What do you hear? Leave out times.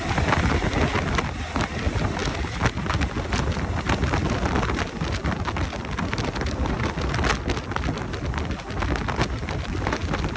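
Wind buffeting the microphone over the steady low drone of trucks driving on a wet highway, with dense crackling from rain or road spray throughout.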